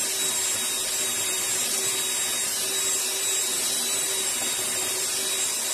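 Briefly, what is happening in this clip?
Bajaj Majesty electric hand mixer running, its beaters creaming butter and icing sugar. After a click.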